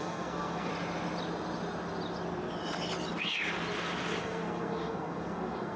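Steady background hum with low noise, broken once about three seconds in by a short high chirp.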